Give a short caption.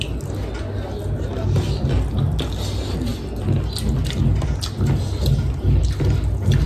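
Eating sounds close to the microphone: wet chewing and scattered soft clicks as fingers mix rice and curry on a plate.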